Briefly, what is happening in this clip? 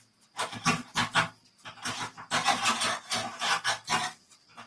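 Quick scratchy rubbing strokes of hand work on the car's body, broken by a few short pauses.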